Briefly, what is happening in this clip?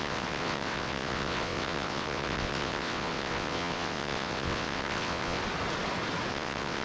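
Mountain stream rushing, a steady even wash of fast water.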